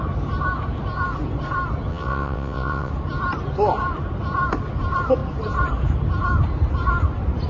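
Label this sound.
bird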